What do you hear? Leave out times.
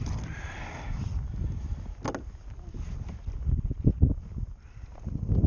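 Handling noise aboard a fishing kayak on open water: a steady low rumble on the microphone.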